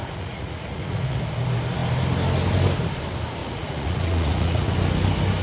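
Street traffic: motor vehicles passing close by, their low engine rumble swelling twice over a steady background of road noise.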